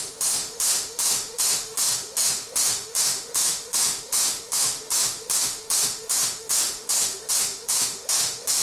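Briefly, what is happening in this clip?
Crossrope weighted jump rope skipping at a steady pace.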